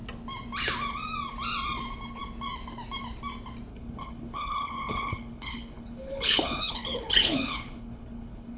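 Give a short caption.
A squeaky dog toy squeaked over and over as a Rhodesian Ridgeback chews it.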